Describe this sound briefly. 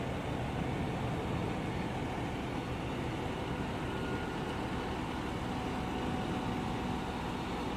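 Heavy diesel truck engine running steadily.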